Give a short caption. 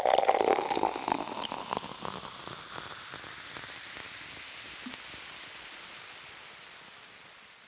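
A sudden hit with a long fading tail. After a brief gap come two rough bursts of rushing, sloshing water as a ute drives through the overflowing causeway.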